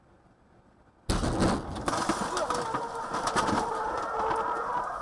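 A car is struck by a semi truck with a sudden loud crash about a second in, heard from inside the struck car. Loud scraping and grinding with a steady shrill squeal follow as the car is pushed sideways along the road, and another heavy impact comes near the end.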